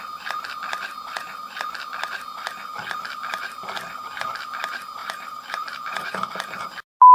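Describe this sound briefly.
NEMA 17 stepper motor driving a 3D-printed planetary gearbox: a steady high whine with a fast, even clicking from the turning gears.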